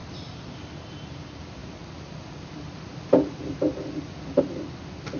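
Green PPR plastic pipe and elbow fitting knocking against a PPR fusion welder's heating sockets as they are handled: three sharp knocks in just over a second, then two faint clicks, over a steady low hum.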